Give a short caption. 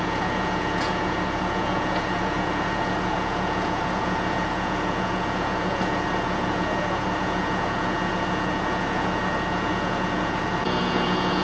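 Steady drone of engine-driven machinery running, with several steady hum tones over an even noise.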